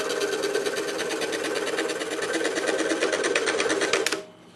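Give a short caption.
DeWalt scroll saw cutting through a wooden board, its blade stroking up and down in a fast, even buzz.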